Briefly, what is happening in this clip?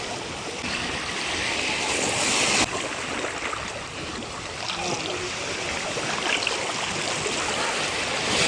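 Small sea waves washing in and out through a rocky channel, water rushing and swirling over the stones.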